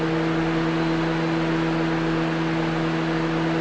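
A 2009 Honda Civic's electric radiator cooling fan runs steadily, a constant hum over a rush of air, after being switched on through a scan tool's radiator fan test.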